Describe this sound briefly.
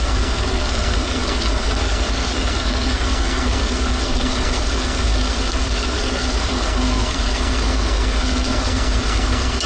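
Goat liver frying in a pan, sizzling steadily as it is stirred, with a few sharp clicks of a spoon against the pan.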